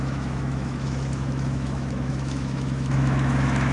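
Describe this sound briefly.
A ship's engine running with a steady low drone, under a shifting wash of water noise.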